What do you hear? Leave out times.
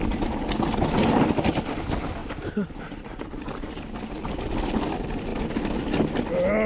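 Mountain bike ridden over rough trail.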